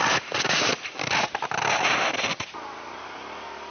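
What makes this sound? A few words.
footsteps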